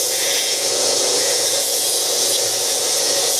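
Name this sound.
hatchet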